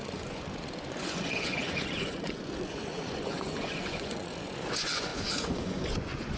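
Wind buffeting the microphone as a steady low rumble. A jacket sleeve brushes against the camera and gives short scratchy rustles, a cluster of them a little past the middle.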